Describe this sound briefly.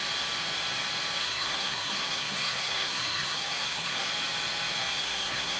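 Electric heat gun running steadily, blowing hot air to shrink heat-shrink tubing onto a graphite rod section: an even fan rush with a steady high whine.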